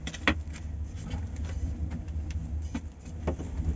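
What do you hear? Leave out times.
Wood fire burning in a clay tandoor oven: a steady low rumble with scattered sharp crackles and pops as the firewood burns down to embers.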